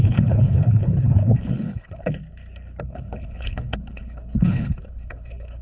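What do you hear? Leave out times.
Underwater sounds of a diver at a boat's trim tab.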